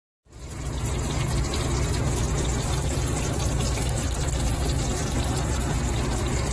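Silence, then from about half a second in, a steady low hum with an even hiss from the hot oven.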